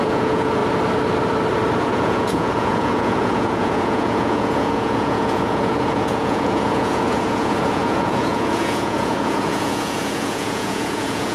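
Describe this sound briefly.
2008 Seagrave Marauder II fire engine's diesel engine running steadily at idle inside the apparatus bay, a constant hum with a steady whine over it.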